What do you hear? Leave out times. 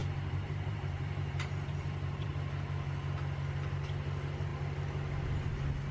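Bass boat's outboard motor running steadily under way.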